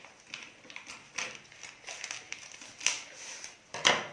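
Scissors snipping through plastic packaging wrap, with the plastic crinkling in short bursts; the loudest is a sharp clack near the end.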